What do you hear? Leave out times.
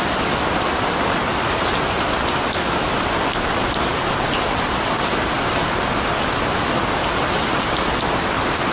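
Steady rain falling: an even hiss with many irregular sharp ticks of individual drops landing.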